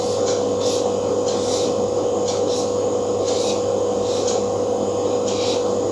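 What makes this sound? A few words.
marker pen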